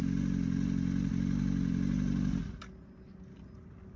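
Yamaha sport bike engine running steadily, then cutting off about two and a half seconds in, followed by a sharp click and a faint low rumble.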